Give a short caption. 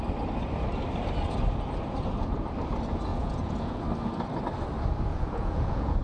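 Shantui crawler bulldozer pushing rock and soil: its diesel engine running steadily under load, with the steel tracks clanking and stones grinding under the blade.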